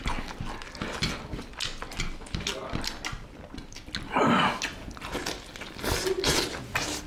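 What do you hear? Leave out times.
Close-miked eating sounds: chewing, biting and wet mouth smacks as chicken leg meat and rice are eaten by hand.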